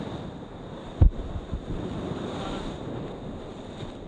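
Sea waves washing and breaking against a rocky shore, with wind buffeting the microphone. A single short dull thump about a second in.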